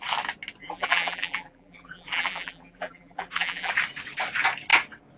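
Dry scraping and rustling of hand work in three bursts, the longest near the end.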